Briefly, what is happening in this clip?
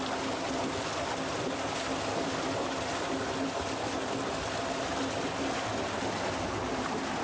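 Water pouring over a concrete canal weir and churning in the pool below: a loud, steady rushing, with a faint low hum underneath.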